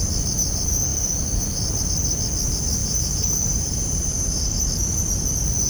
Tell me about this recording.
Insects sound, Early in the mountains, Zoom H2n MS+XY